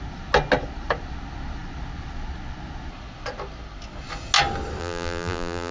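A few quick metal clacks as a hot sandwich maker's lid is opened. About four seconds in, a cassette gas stove's igniter knob is turned with one loud sharp click, and a steady hiss of the lit burner follows.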